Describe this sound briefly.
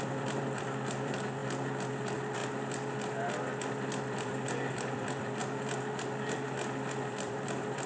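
South Bend 13-inch engine lathe running under power: a steady motor and gearing hum with a fast, even ticking.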